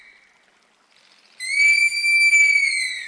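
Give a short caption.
Three-toed sloth calling.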